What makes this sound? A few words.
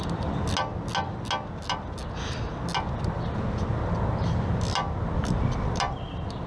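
wrench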